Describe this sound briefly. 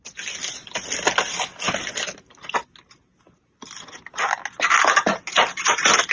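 A bookmark's card-and-plastic retail packaging being handled and opened, giving bursts of rustling and crinkling with sharp clicks scattered through.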